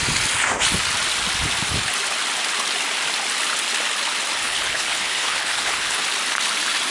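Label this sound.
waterfall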